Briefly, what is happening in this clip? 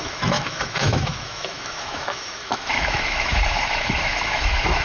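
Water running out of a cut bamboo pipe and splashing onto muddy ground.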